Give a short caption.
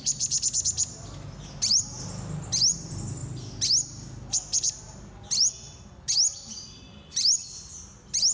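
Male purple sunbird calling.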